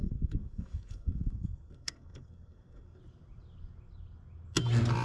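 Light clicks and rattles of meter test leads on a heat pump's control wiring over the unit's low running drone. About four and a half seconds in, a sharp click and then a loud, steady buzzing hum starts abruptly as the Ruud heat pump package unit is switched into defrost.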